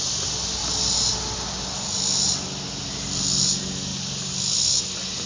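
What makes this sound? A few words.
cicada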